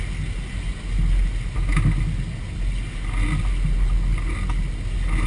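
A motor yacht's engines running, a low drone that rises and falls, with wind buffeting the microphone.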